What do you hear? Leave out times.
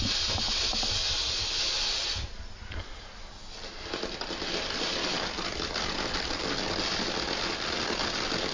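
'Purple Frost' ground fountain firework spraying sparks with a steady high hiss.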